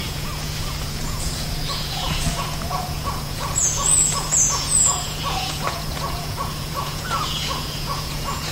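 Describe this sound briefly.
Field recording of Central American forest birds, many calling and chirping over a steady high-pitched drone.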